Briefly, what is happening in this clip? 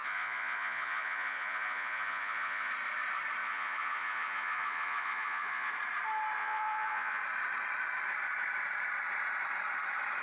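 HO scale model trains running on the layout, a steady rolling clatter and hiss of wheels and motors on the track.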